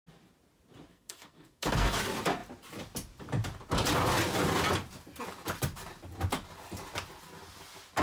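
A run of knocks, clunks and thumps from a Ford Transit cargo van's open rear doors being handled and a person climbing up onto its bare plywood floor. It starts about one and a half seconds in, and a sharp knock comes near the end.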